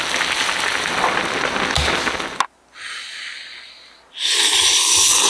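Three long airy sounds of a person eating steaming ramen noodles from chopsticks, the middle one quieter, with a sharp click about one and a half seconds in.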